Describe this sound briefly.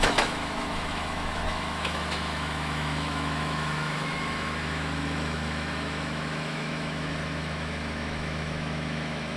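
Kubota BX23S compact tractor's three-cylinder diesel engine running steadily as the tractor works and drives with a grapple load of brush.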